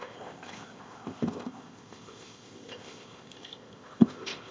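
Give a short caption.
A few scattered soft knocks and rustles over a low background.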